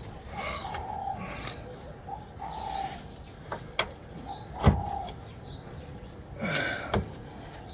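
Metal knocks and clicks as a new front stabilizer bar bush and its mounting bracket are handled and worked onto the bar, with some scraping between them; the heaviest knock comes a little past halfway.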